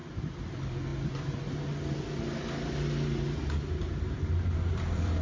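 A motor vehicle engine running close by, a low steady hum that grows louder and then drops away near the end.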